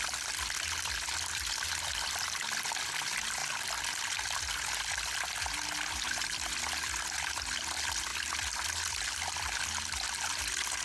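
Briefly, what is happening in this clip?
Steady splashing and trickling of pond water, with a dense scatter of small splashes, as a packed crowd of koi churns and gulps at the surface.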